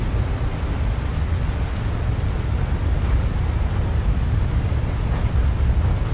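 Dramatised sound of a tsunami flood surging through a city: a continuous deep rumble with the hiss of churning water.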